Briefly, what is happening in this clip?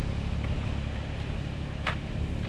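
Low rumble.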